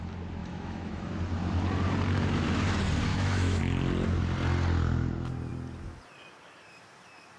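A motor vehicle's engine running and growing louder for a few seconds, then cutting off abruptly about five and a half seconds in.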